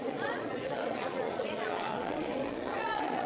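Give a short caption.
A crowd of people talking over one another: steady, overlapping chatter with no single voice standing out.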